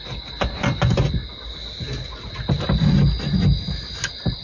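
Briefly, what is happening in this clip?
A steady high trill of crickets, with scattered light taps and low knocks from handling work at close range.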